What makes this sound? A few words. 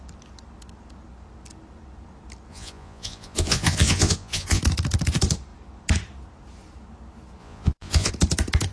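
computer keyboard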